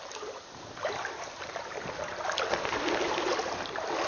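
Water sloshing and splashing around chest waders as an angler wades through a shallow, rocky creek, getting louder about a second in.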